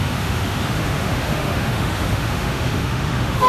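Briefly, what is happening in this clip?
Steady road traffic noise.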